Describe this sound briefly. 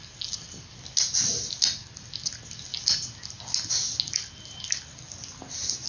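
Pugs licking each other.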